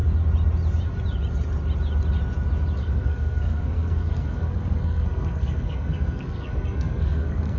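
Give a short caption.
RV electric awning motor running steadily as the awning retracts, a low hum with a faint higher whine. Birds chirp in the background.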